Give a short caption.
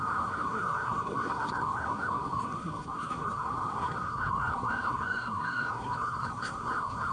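Zebra doves (perkutut) cooing: quick runs of short repeated notes, with several calls overlapping throughout.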